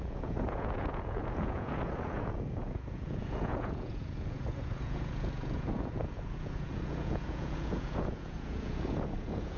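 Motorcycle running along a road, its engine rumbling steadily under wind noise buffeting the helmet microphone, with traffic around it.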